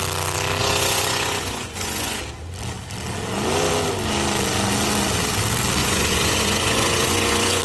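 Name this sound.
truck engine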